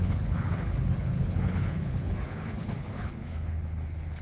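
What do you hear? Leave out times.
Urban roadside noise.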